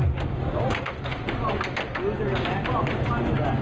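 Air hockey puck clacking off mallets and the table rails in a fast rally, with irregular sharp hits several times a second. Under them runs the steady low hum of the air table's blower.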